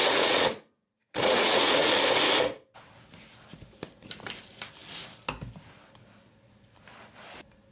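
Electric mini chopper running in two short pulses, its blade whirring through pieces of ginger and lemon. Then a few light plastic clicks and knocks as the motor unit and lid are lifted off the bowl.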